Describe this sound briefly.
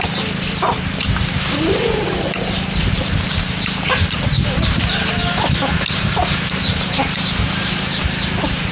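Chickens clucking in the background, with scattered sharp clicks of bamboo chopsticks against a wire grill and fish, over a steady low hum and rapid high chirping.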